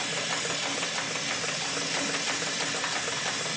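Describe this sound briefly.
Industrial automatic sewing machine stitching a spiral seam through a thick stack of cotton buffing-wheel cloth. It runs steadily with rapid, even needle strokes under a constant hiss.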